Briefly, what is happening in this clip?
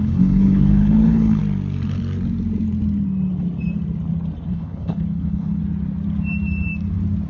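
Ferrari F430's 4.3-litre V8 exhaust, loud.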